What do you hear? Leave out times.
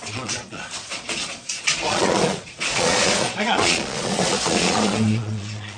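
Steel pickup truck bed being pushed and slid off its frame: repeated clunks, bangs and metal scraping at irregular moments, with low straining voices in between.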